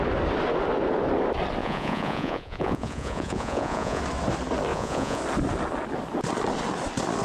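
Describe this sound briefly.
Wind rushing over the microphone of a moving snowboarder, mixed with the hiss and scrape of snowboards sliding over groomed snow.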